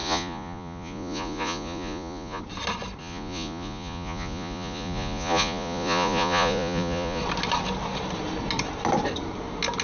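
Scattered light clicks and clinks of small parts, wires and tools being handled on a workbench, with a sharper knock about five and a half seconds in and another about nine seconds in.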